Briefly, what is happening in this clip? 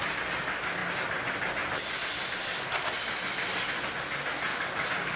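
Automated sack-palletizing machinery running: a steady mechanical din from conveyors and the stacking gripper, with scattered clanks and hisses.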